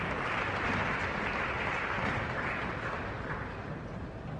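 Crowd applauding, the clapping dying away near the end.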